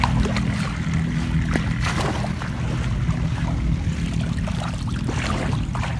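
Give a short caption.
Water splashing and trickling as a woven bamboo fishing basket (chhneang) is dipped into shallow muddy water and lifted out, the water draining through the weave. A low steady hum runs underneath.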